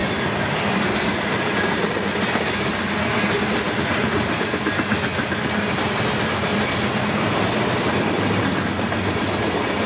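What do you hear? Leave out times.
Cars of a mixed freight train rolling past at speed: a steady loud noise of steel wheels running on rail.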